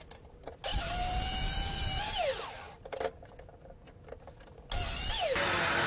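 Small metal chop saw switched on in short bursts while cutting 50 mm square steel tubing: the motor starts suddenly about half a second in, runs with a steady whine and hiss, then winds down, and starts again near the end. The blade barely reaches through the tube, so the cut is made in short passes, with small clicks of the saw and workpiece between them.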